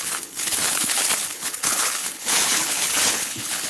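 A thin plastic bag crinkling and rustling in irregular swells as hands handle it and unwrap the item inside.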